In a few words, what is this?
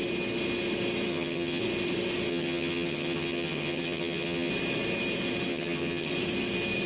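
vacuum cleaner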